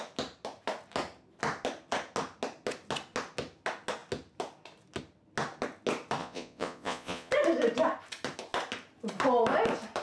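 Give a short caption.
Metal taps on tap shoes striking a tiled floor in a fast, continuous run of sharp clicks as a tap routine is danced.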